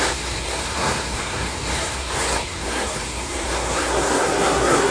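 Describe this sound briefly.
Water spraying from a garden-hose pistol nozzle and splashing on a waterproof-coated fabric rooftop cargo bag and the car roof under it. It is a steady rush of spray that swells and dips as the jet moves.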